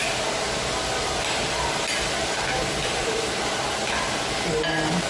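A spatula scraping and tapping against glass mixing bowls as grated papaya is scraped out, giving a few soft, spaced-out clinks and taps, some with a short glassy ring.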